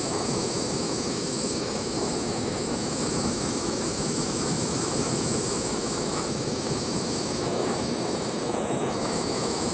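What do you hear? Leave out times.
Handheld gas torch burning with a steady hiss, its flame played over glue-lined heat-shrink tubing on a jumper cable lug.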